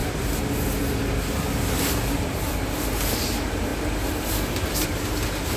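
Steady interior running noise of a Scania N280UD biogas double-decker bus on the move: low engine rumble with road and body noise, heard from inside the bus.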